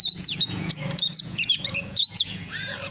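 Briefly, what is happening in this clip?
Oriental magpie-robin singing a rapid, unbroken run of varied whistled notes that slide up and down in pitch.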